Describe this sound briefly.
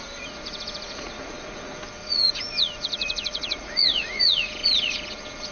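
Birds calling.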